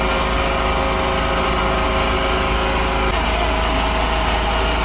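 Steady mechanical hum of a running engine or motor, with a slight change in its tone about three seconds in.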